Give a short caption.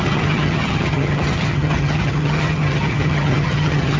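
Automatic CNC cross-cut saw line for wood running steadily, with motor hum and feed-roller and conveyor rattle. A few sharp clacks come through at irregular times.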